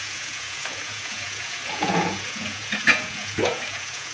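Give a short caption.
Sliced onion and green capsicum sizzling in oil in a steel kadai, with a steel spatula scraping and clicking against the pan now and then.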